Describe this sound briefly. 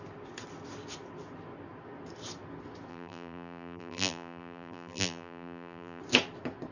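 Chef's knife cutting through a Korean green onion (daepa) and striking a wooden cutting board. A few light crisp cuts come first.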